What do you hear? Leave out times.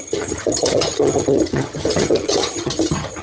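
A 3-month-old Springador puppy playing rough, making short dog noises over and over, with many quick clicks and scrabbles of its claws on a laminate floor.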